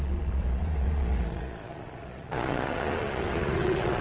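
A vehicle engine's low rumble fades out, then about two and a half seconds in there is an abrupt switch to a Honda Helix scooter's single-cylinder four-stroke engine running, with a steady low drone.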